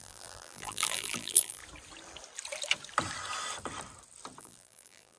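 Canoe being paddled: faint swishes of the paddle through the water and a few light knocks during the first few seconds, then near quiet.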